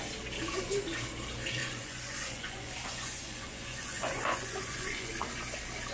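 Kitchen faucet running, its stream splashing into a stainless steel sink over dishes as hands rinse small egg-cooker parts under it. A few light clicks and knocks from the handling, the sharpest about four seconds in.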